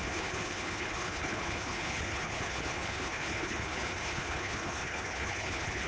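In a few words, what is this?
car engine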